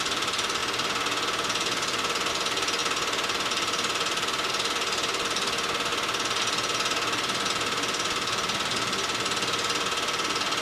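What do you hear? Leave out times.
8mm film projector running: a steady, rapid mechanical clatter from the film-advance mechanism with a constant whine under it.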